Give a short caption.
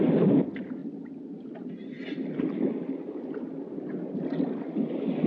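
Sea surf washing in and out, swelling and fading in waves.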